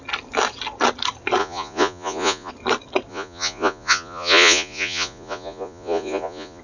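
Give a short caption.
Close-miked eating sounds: a person biting and chewing pieces of fried chicken in a wet, spicy rica-rica sauce, with a steady patter of moist mouth clicks and crunches.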